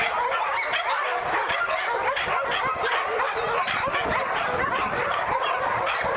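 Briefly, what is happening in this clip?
Many kennelled dogs barking and yelping over one another, continuously and without a pause.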